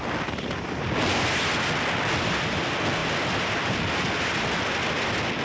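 Loud, steady rushing of wind and heavy rain against a moving vehicle, with road noise on a wet highway; the rushing grows louder about a second in.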